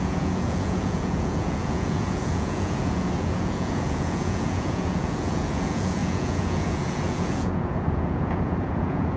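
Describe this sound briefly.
Gravity-feed paint spray gun hissing steadily as a basecoat correction coat is sprayed, over the steady hum of the spray booth's fans.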